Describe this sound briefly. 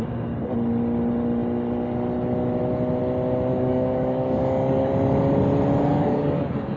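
Motorcycle engine running at road speed.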